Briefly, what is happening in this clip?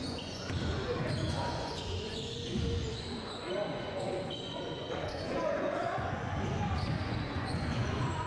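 Live basketball game sound in a gymnasium: a ball bouncing on the hardwood court and players' voices calling out, echoing around the hall.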